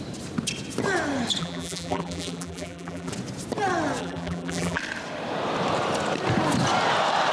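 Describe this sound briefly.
Tennis rally on an indoor court.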